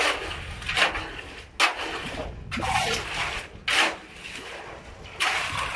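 Shovels scraping and scooping through wet concrete mix on a concrete slab, mixing by hand. There is a short gritty scrape about once a second, one after another.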